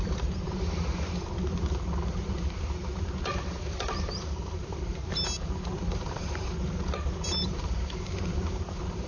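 Steady low rumble of a road bicycle rolling slowly uphill on asphalt, heard through the rider's action camera, with a few sharp clicks and two short runs of high ticks around the middle.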